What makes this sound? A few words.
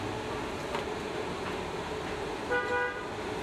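horn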